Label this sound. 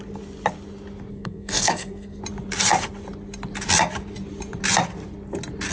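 knife chopping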